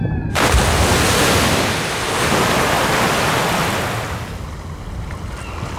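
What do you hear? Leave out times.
Sound-designed ocean effects: a deep underwater rumble with a few faint gliding tones.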